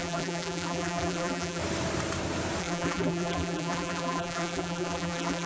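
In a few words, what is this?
excavator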